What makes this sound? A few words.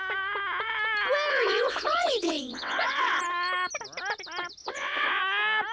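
chicken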